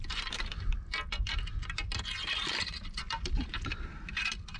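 Metal lobster hook probing a hole in the rock: irregular clicks, taps and scrapes of metal against rock, several a second.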